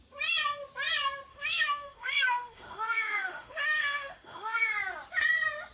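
A domestic cat meowing repeatedly: four short meows in quick, even succession, then four longer, drawn-out meows that rise and fall in pitch.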